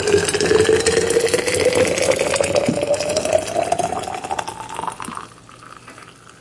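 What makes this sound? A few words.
liquid filling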